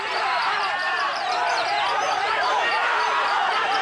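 Many caged songbirds singing at once: a dense overlap of rising and falling whistled phrases, with a white-rumped shama (murai batu) among them.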